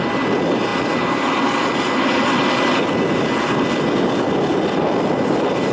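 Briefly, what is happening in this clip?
Boeing 737-800's CFM56-7B turbofan engines on final approach and touchdown: a steady, loud jet rush that holds level throughout.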